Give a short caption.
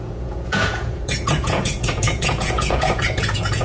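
Utensil knocking against a bowl a few separate times.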